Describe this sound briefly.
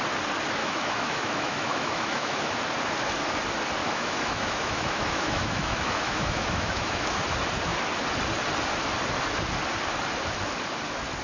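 Rushing stream tumbling over rocks in a small cascade.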